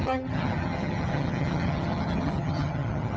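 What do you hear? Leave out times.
Scania S540 articulated lorry's six-cylinder diesel engine pulling away and passing close, with tyre noise.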